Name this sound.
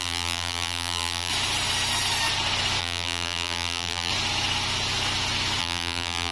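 band saw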